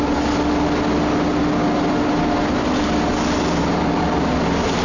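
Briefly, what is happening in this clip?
Nova Bus transit bus driving at road speed, heard from inside the cabin near the front: a steady drivetrain hum over engine and road noise, with a few brief rattles.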